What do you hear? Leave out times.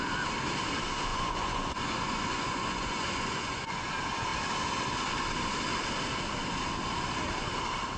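Rough sea surf breaking and washing around a wader: a steady rush of wave noise.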